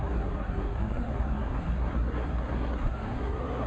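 Steady low rumble of highway traffic, with a single short knock about three seconds in.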